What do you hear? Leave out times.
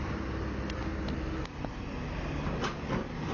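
Diesel engines of several crawler excavators running steadily, with a scattering of sharp knocks and clanks.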